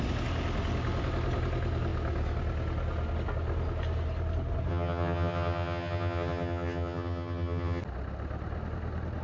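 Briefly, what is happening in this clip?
The McCormick 434's 2.5-litre four-cylinder diesel engine running steadily.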